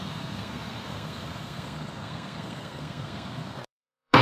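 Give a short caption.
A passenger train of executive and luxury carriages passes close at speed.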